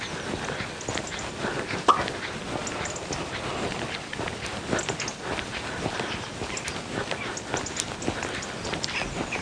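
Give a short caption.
Footsteps walking on a tarmac lane over steady outdoor background noise.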